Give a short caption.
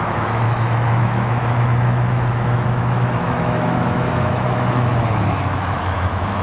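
Outdoor city background of steady wind and traffic rumble.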